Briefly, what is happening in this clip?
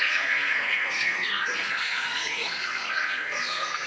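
Many caged white-rumped shamas singing at once in a songbird contest: a dense, unbroken chorus of rapid overlapping whistles, chirps and quick sliding notes.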